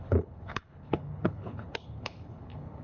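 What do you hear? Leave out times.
Corded electric orbital sander running with a steady hum on 80-grit paper against a fiberglass patch.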